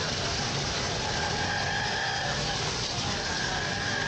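Small pedestal garden fountain running: a steady splash of water as its bell-shaped jet falls into the bowl.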